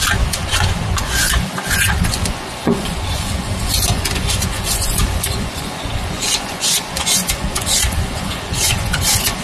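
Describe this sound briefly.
Rough Rider pocket knife whittling a pine stick.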